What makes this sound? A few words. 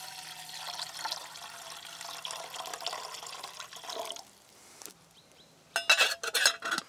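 kettle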